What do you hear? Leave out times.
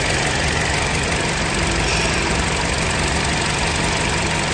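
Toyota Corolla's four-cylinder ZR-series engine idling steadily, the idle whose shaking the uploader ties to dirty or clogged fuel injectors.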